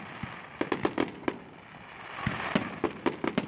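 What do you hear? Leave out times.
Aerial fireworks shells bursting one after another, with sharp bangs that come singly and in quick clusters. Between the bangs there are swelling stretches of hiss and crackle.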